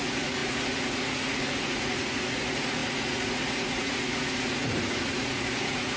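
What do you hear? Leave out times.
Sawmill band resaw running free with no timber in the cut: a steady machine hum with a strong hiss, unchanging throughout.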